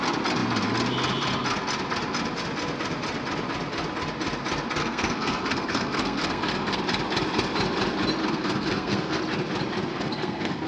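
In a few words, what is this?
potter's wheel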